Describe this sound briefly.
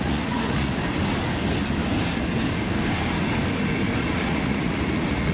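Freight cars of a manifest train rolling past close by: a steady, loud rumble of steel wheels on the rails.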